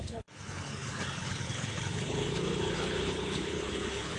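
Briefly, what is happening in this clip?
Street traffic.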